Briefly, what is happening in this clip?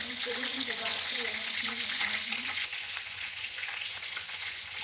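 Pieces of mouse meat frying in hot oil in a steel wok: a steady sizzle with fine crackling.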